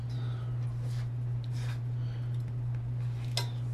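Small hardware being handled: soft rustles as a metal chassis plate, a geared motor and a plastic parts bag are moved, with one sharp click near the end. A steady low hum runs underneath throughout.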